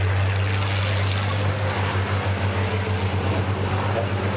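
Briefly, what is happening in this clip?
Racing truck's diesel engine under load on the circuit, a loud, steady deep drone with higher overtones and no change in pitch.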